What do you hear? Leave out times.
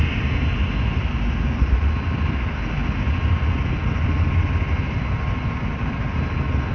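Steady rolling rumble of an HO-scale model train's wheels on the track, picked up through a GoPro riding on a flatcar just ahead of the Santa Fe F-unit locomotive. A thin steady whine sits above the rumble.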